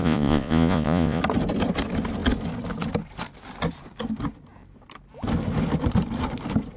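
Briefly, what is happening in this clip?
Dense crackling rustle and scraping made of many small clicks. It comes in two stretches.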